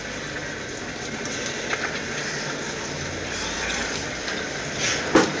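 A steady rushing noise that slowly grows louder, then sharp knocks starting near the end: a gavel rapped for silence in a courtroom.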